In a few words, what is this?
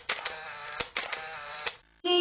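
horn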